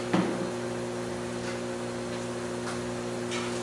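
Steady electrical hum made of several low steady tones, with one short knock about a third of a second in.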